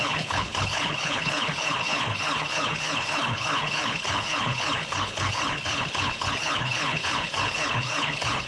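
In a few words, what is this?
tractor engine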